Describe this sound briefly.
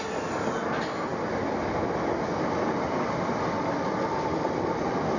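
Southeastern Electrostar electric multiple-unit trains running past a platform: a continuous rumble and clatter of wheels on the track, with a high electric whine that bends up and down.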